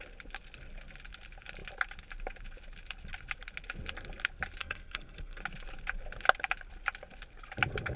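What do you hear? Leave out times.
Underwater ambience picked up through an action camera's waterproof housing: a steady scatter of small clicks and crackles.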